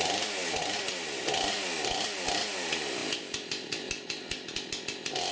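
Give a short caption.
Craftsman S205 46 cc two-stroke chainsaw running on a cold start.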